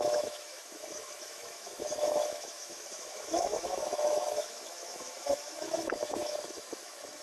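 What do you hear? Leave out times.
Glue being brushed and dabbed onto a subwoofer speaker's cone around the voice coil: short, irregular brushing strokes with a few sharp clicks.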